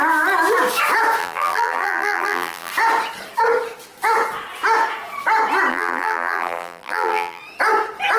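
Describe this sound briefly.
Dobermann puppy barking in quick runs of short, high-pitched barks and yaps, excited play barking over a rope tug toy.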